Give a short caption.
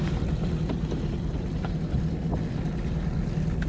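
Steady low drone of a fishing boat's engine running.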